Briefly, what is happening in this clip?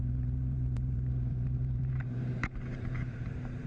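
Beechcraft Bonanza F33A's six-cylinder piston engine and propeller droning steadily inside the cockpit on final approach.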